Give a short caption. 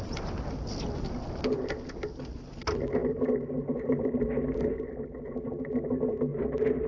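Wind rushing over the microphone on a foiling Mach2 Moth dinghy, with water noise and small knocks.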